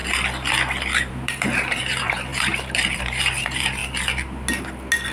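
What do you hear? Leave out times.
A metal spoon stirring and mashing a wet mixture of crumbled tofu, chopped vegetables and raw egg in a bowl, scraping and clinking against the bowl.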